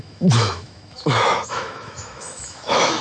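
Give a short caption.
A man sighing and groaning, the sound of being worn out.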